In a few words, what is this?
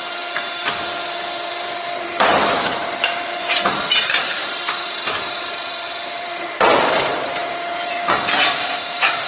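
punching machine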